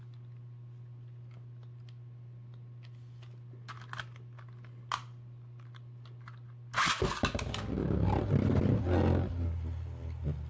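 Plastic clicks as a Beyblade Burst top is fitted to its launcher, then the top is launched suddenly about two-thirds of the way in and spins, scraping and rattling loudly across a plastic Beystadium floor. The sound tapers off into scattered clicks as it settles.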